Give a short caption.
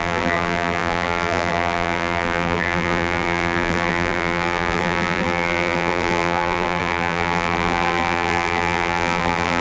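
JR 115 series electric train running: a steady rumble of wheels on rail, with a hum that slowly rises in pitch.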